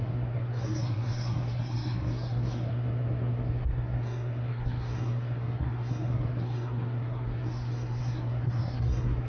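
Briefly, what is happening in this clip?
Small birds chirping over and over, with a steady low rumble from a long freight train rolling past in the distance.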